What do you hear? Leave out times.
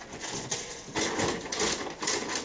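A bag crinkling and rustling as a cat moves about inside it.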